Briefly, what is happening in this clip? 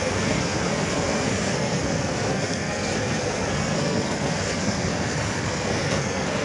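Freight train of Eaos open wagons passing at speed: a steady, unbroken noise of the wagons' wheels running over the rails.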